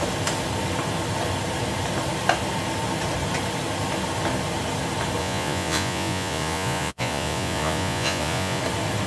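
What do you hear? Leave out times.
Wooden spatula stirring and tossing tomato-and-egg stir-fry in a nonstick wok, with scattered light knocks of spatula on pan, over a steady hiss and hum.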